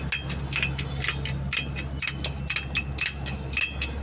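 Hydraulic bottle jack being worked by hand to raise its ram up to a truck axle: a steady run of light metallic clicks, about two a second and often in close pairs.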